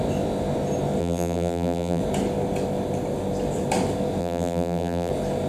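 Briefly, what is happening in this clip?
Steady machine hum from a fan or similar appliance in a small room, holding two steady tones, with scattered faint clicks and taps.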